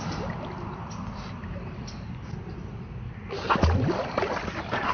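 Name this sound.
swimming dog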